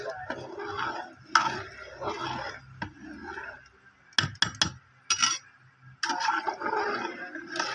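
A ladle stirring potato pulao in a large metal pot, with sloshing broth and the ladle scraping the pot. Several sharp knocks of the ladle against the pot come about four and a half seconds in.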